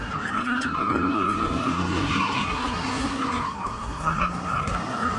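Car tyres squealing in a long, wavering screech over a high-revving engine as a car spins donuts, breaking traction.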